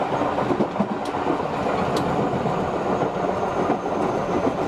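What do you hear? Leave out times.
Running sound of a JR West 223-series electric multiple unit motor car (KuMoHa 223-3009): a steady rumble of wheels and traction motors with scattered sharp rail clicks.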